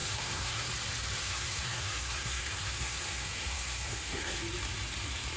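Food frying in a hot pan: a steady sizzle that holds through without a break.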